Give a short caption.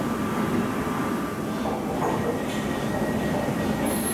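London Underground Piccadilly line 1973 Stock tube train running into the platform and braking to a stop.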